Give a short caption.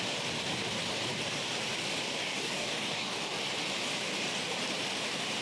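Moorland stream in spate after heavy rain: brown floodwater rushing steadily and loudly over rock slabs and small waterfalls.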